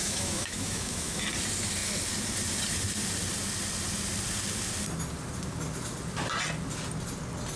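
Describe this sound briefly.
Beef steaks sizzling on a charcoal grill, a steady hiss broken now and then by sharp clicks and scrapes of metal tongs and the grill's steel parts.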